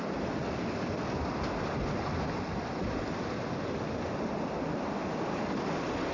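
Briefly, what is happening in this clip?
River whitewater rushing and splashing around a kayak running a rapid, steady throughout, with wind buffeting the microphone.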